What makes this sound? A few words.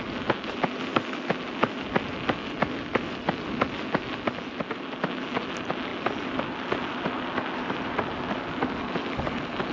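footsteps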